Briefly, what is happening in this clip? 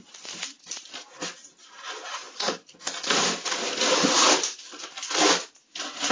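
Yellow packing tape being pulled and torn off the lid of a polystyrene foam shipping box, in several long noisy stretches with short pauses between.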